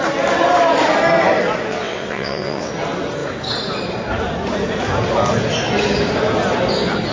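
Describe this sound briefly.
Voices and chatter in a large gymnasium during a basketball game.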